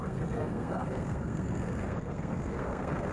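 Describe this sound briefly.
A motor engine running steadily and loudly, with wind noise on the microphone; voices call out a few times over it.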